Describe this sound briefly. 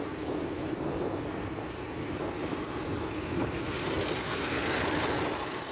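Steady road, engine and wind noise from riding along a city street.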